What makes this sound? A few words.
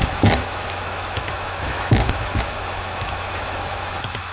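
click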